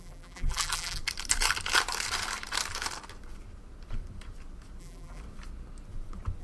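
Foil wrapper of a trading-card pack crinkling as it is torn open, starting about half a second in and lasting about two and a half seconds, followed by faint light clicks of cards being handled.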